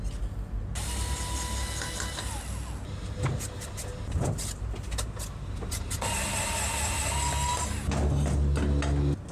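Small electric screwdriver running in two bursts of about two seconds each, with a thin steady whine, driving screws out of an electric plane's metal housing. Sharp metal clicks and clatter fall between the runs, and a heavier low rumble of handling comes near the end.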